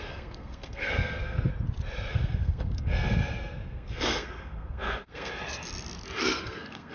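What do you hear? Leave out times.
A climber breathing hard in and out after exertion.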